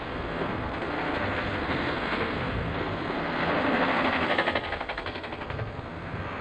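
Santa Fe intermodal freight train's trailer-on-flatcar cars rolling past: a steady rumble of steel wheels on rail that swells about halfway through, with a quick run of rhythmic wheel clicks.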